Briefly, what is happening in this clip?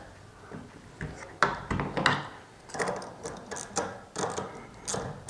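Ratcheting box-end wrench backing off the cable adjustment nuts on a slide-out's bracket, its pawl clicking in runs of quick, even clicks. Louder clunks and knocks come between the runs as the wrench and locking pliers are repositioned on the metal bracket.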